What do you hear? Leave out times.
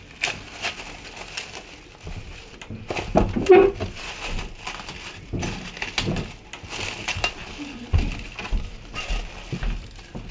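Plastic cling film crinkling and rustling as it is pulled off the roll, cut and pressed into a ceramic bowl to line it.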